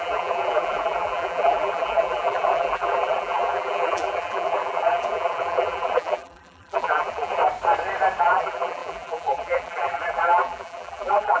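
Received audio from a 2 m FM transceiver's speaker, tuned to 144.8875 MHz. The squelch opens on a weak, hissy signal carrying a faint voice, drops out for about half a second near the middle, then reopens with a clearer voice. The sound is thin and band-limited, like a radio speaker.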